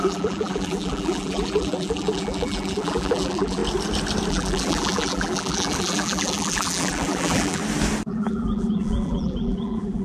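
Water trickling and gurgling as a surface lure is wound in across the river towards the boat, with many small splashy ticks. About seven and a half seconds in it cuts off abruptly, leaving quiet river air with birds chirping and a steady low hum.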